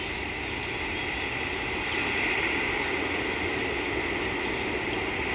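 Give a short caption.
Outdoor bush ambience.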